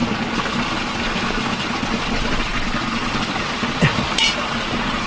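Running water rushing steadily, with a short metallic clink about four seconds in as a steel camping pot is set down.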